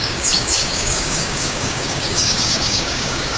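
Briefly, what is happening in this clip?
Birds calling close by.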